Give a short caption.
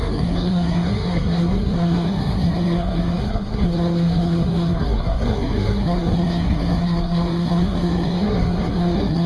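Tow boat's engine running steadily at speed, with wind and wake noise.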